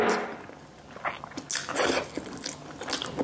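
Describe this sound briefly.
Close-miked eating and drinking mouth sounds: scattered lip smacks, chewing clicks and swallows as sips of orange juice are taken from a glass.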